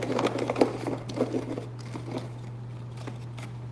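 A hand rummaging in Pringles cans, the potato chips rustling and clicking against each other and the cardboard tubes, busy for about two seconds, then a few scattered clicks. A steady low hum runs underneath.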